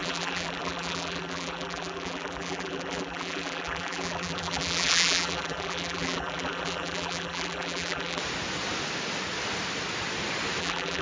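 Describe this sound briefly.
Ocean surf crashing and churning against a rocky shore: a steady wash of white water.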